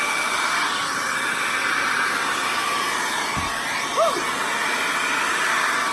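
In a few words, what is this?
hair dryer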